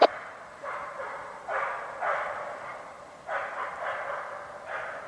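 Hunting dog, a Weimaraner, barking repeatedly: about seven rough barks, irregularly spaced, each trailing off. A sharp click just after the start is the loudest sound.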